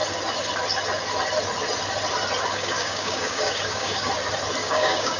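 Steady hiss with one short, sharp clink a little over five seconds in.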